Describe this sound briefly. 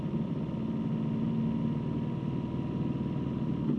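Motorcycle engine pulling away.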